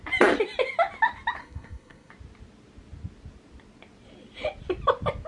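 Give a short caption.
Two girls laughing.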